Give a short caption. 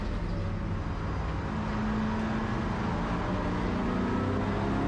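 A track car's engine, heard from inside its stripped, caged cabin, revs up and drops back again and again as it accelerates, shifts gears and slows for corners. Steady tyre and wind noise runs underneath.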